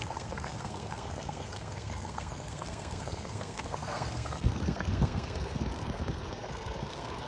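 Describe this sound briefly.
Thick dried-fish and egg curry simmering in a pot, bubbling steadily with many small pops of bursting bubbles over a steady low rumble.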